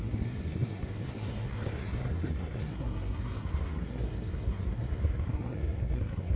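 Heavy construction machinery's diesel engine running, a steady low rumble.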